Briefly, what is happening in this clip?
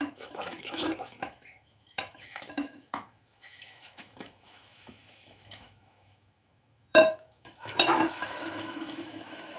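Metal kitchenware clattering: a pot lid, a slotted metal serving spoon, an aluminium cooking pot and metal plates knocking together with ringing clanks, and the spoon scraping as food is dished out of the pot.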